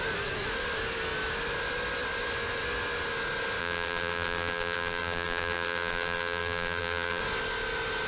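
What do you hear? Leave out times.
Mini quadcopter drone's motors and propellers whining steadily as it hovers, heard close up from the drone itself.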